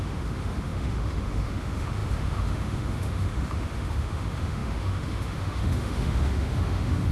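Steady rain-like hiss with a low rumble underneath and a few faint, light clicks.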